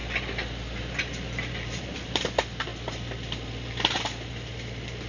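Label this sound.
excavator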